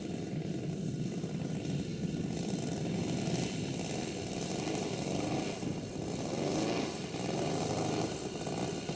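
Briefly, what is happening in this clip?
Saito FG-90R3 three-cylinder four-stroke radial petrol engine on a large RC Focke-Wulf 190, running at low throttle while the plane taxis. Its pitch rises and falls with small throttle changes, and it grows louder as the plane comes closer.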